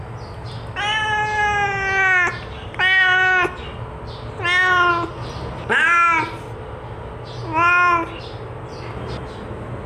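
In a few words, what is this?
cat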